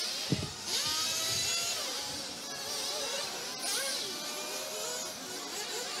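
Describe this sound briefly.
Several 1:8 scale off-road RC buggies racing, their high-pitched motors buzzing and repeatedly rising and falling in pitch as they accelerate and brake around the track.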